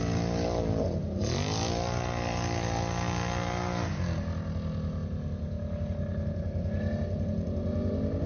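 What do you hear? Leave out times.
ATV engines revving through mud and water, the pitch rising and falling with the throttle.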